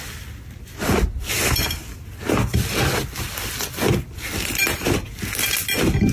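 Air-puffed slime being squeezed and kneaded by hand, giving irregular crackles and pops as the trapped air pockets burst and the slime deflates. There is a louder burst right at the start and a denser run of crackles near the end.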